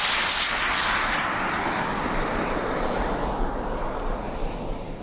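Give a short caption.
Radio-controlled model jet's turbine engine at full power on its takeoff run.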